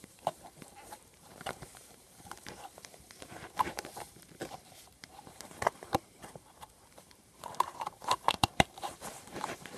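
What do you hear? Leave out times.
Handling noise from an old Nike Air Max 95 sneaker: fingers picking and scraping at the plastic air-bubble window and rubber sole, giving scattered clicks, scratches and crinkles.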